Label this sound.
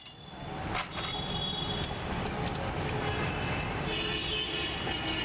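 traffic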